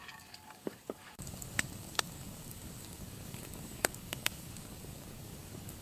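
Wood campfire of split logs burning: a steady hiss broken by sharp crackles and pops, several of them loud. It starts abruptly about a second in, after a quieter stretch with a few faint clicks.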